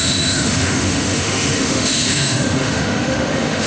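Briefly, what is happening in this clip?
A Norfolk Southern GE AC44C6M diesel locomotive passing close by.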